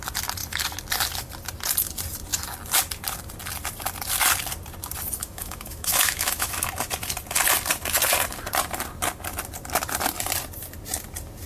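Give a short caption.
Foil trading-card pack wrapper being torn open and crinkled by hand.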